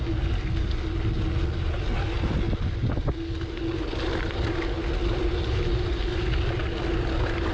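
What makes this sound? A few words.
wind noise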